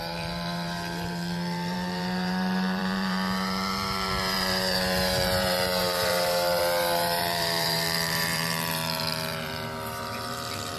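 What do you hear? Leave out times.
Radio-controlled Piper J-3 Cub float-plane model in flight, its motor and propeller making a whine that rises and falls in pitch several times as the plane circles and passes.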